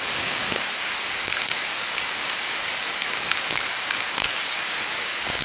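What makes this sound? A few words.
bandsaw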